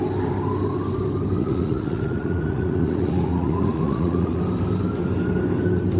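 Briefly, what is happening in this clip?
Ship's alarm sounding.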